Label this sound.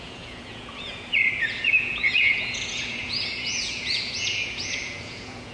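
bird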